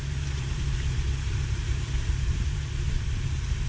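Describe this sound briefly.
Wind buffeting the microphone.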